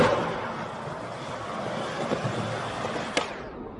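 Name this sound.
skateboard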